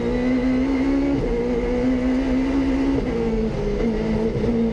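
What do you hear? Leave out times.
Peugeot 306 Maxi rally car's four-cylinder engine heard from inside the cabin, running hard at high revs. Its pitch dips and jumps at each gear change, several times over.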